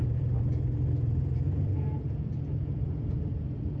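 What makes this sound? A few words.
engine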